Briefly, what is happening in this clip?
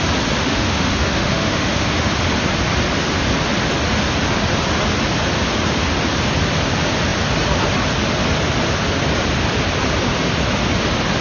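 Steady rushing of a tall waterfall pouring down a rock cliff into a pool, an even noise that does not change.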